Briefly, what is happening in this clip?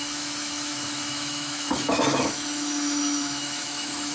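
Cordless drill spinning as its bit bores through the wall of a plastic jug.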